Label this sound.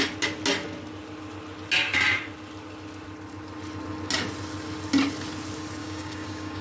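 stirring pan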